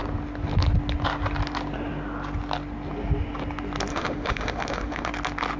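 Thin clear plastic bag crinkling and rustling as it is handled, in irregular crackles, over a faint steady hum.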